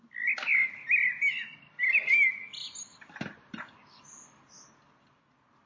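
A songbird singing: a run of warbling, whistled phrases over the first two and a half seconds, then higher thin notes and two sharp clicks, trailing off after about four seconds.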